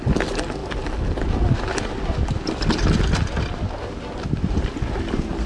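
Wind rumbling on the microphone of a camera mounted on a moving bicycle, with irregular knocks and rattles from the bike riding over an uneven path.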